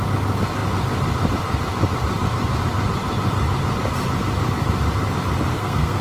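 Steady low engine rumble with no distinct events, like a running motor or traffic.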